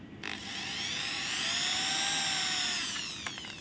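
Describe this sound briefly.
Corded DongCheng electric drill boring screw holes into a white aluminium interlock profile: two runs, each a whine that rises as the motor spins up and falls as it winds down.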